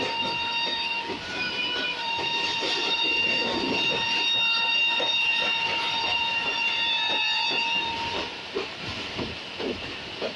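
A moving passenger train's steel wheels squealing against the rails, several high steady tones held for about eight seconds and then stopping. Under the squeal run the knocks and clatter of the wheels over rail joints and the rumble of the moving coach.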